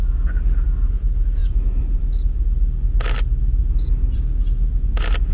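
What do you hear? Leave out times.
Sony a7III camera giving a short high beep as focus locks.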